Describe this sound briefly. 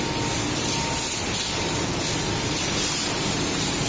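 Industrial machinery running continuously with a loud, steady hiss and a faint steady whine.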